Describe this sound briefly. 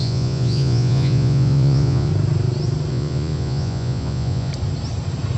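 Outdoor ambience: a steady low rumble like distant engines or traffic.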